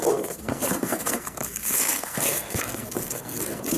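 A cardboard box being torn open by hand: tape and paper facing ripping off the cardboard, with irregular crackling and crinkling that is loudest about two seconds in.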